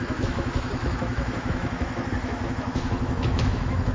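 Motorcycle engine idling steadily with an even low pulse.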